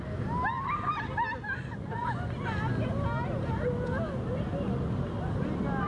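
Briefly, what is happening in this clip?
Several people talking at once in short, lively bursts of speech, over a steady low background rumble.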